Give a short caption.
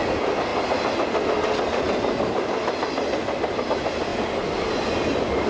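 A double-stack intermodal freight train's well cars roll past close by, making a steady noise of steel wheels on rail with repeated clicks over the rail joints.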